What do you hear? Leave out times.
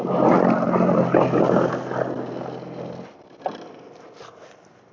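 Toro Power Clear e21 60-volt brushless battery snow blower, its steel auger and motor running under load as it chews through and throws snow. It comes in five separate runs with a low steady hum, the first two the longest, dropping away between runs.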